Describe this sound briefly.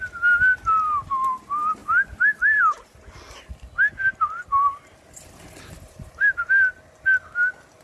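Clear whistling: a long run of short notes around one pitch.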